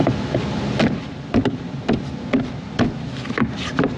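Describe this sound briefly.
A run of sharp, irregular clicks and knocks of hard plastic trim, the frunk tray and cowl panel being handled and pressed back into place.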